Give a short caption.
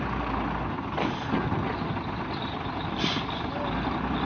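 Multi-axle tipper truck's diesel engine running while its raised dump bed unloads sand, swelling louder in several stretches with a steady hum as it works.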